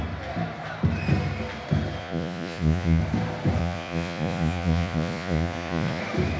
Ramblas, Barcelona, Spain - Papeles Demonstration
Demonstration of people "without papers" Drums, cheering. Sony MS mic